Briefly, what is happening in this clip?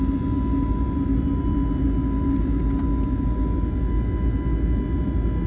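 Airliner cabin noise during the climb after takeoff: the steady roar of the engines and rushing air.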